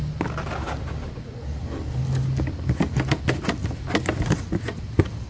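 Plastic spreader scraping and tapping on cardboard while mixing thick epoxy putty with its hardener, in quick irregular strokes that grow busier about halfway through.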